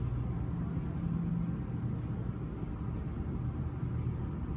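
Room tone: a steady low hum, with faint short ticks about once a second.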